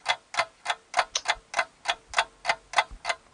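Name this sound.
clock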